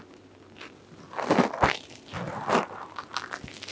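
Fingertips kneading and rubbing through dry hair on the scalp during a head massage, giving crackly rustling in irregular swells, with a few sharp crackles near the end.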